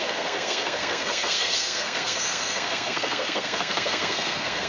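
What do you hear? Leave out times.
Freight train of CSX coal hopper cars rolling past close by: steady wheel-on-rail rumble with clickety-clack of wheels over rail joints, and a few brief high-pitched wheel squeals.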